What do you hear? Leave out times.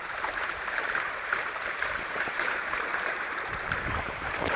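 Water splashing and gurgling from a garden boulder fountain, the jet spilling down over the rock.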